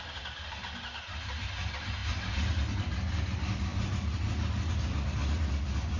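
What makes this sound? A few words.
car engine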